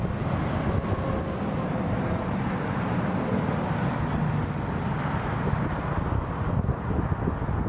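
Heavy trucks passing on a highway: a steady mix of diesel engine drone and tyre noise, loudest around the middle as a semi-trailer goes by.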